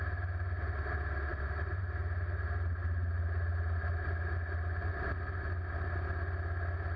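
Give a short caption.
Motorcycle engine running steadily at road speed, heard from a camera mounted on the bike, with a heavy low rumble of wind over the microphone.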